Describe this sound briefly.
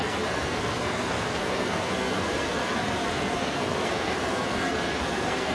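Automatic car wash equipment running.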